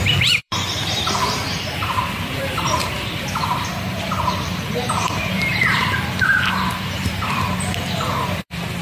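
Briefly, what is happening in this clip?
Wild birds calling.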